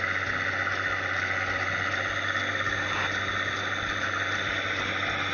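Tractor engine running steadily with an even, unchanging hum.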